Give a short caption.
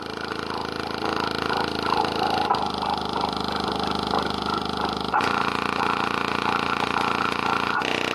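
A 70 W subwoofer driven hard with bass, its cone and the loose grit on it giving a rough, buzzing rattle.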